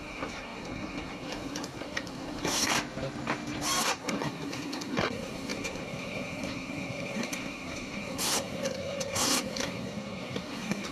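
Cordless drill-driver whirring in a few short bursts as it drives screws into metal drawer-slide rails on an MDF cabinet panel, with clicks and knocks of the parts being handled, one sharp knock about halfway through. A steady low hum runs underneath.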